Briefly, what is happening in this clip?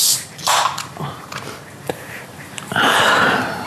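Beer can opened by its pull tab.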